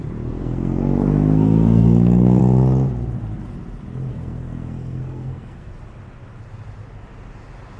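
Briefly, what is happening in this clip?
Street traffic with vehicles passing one after another.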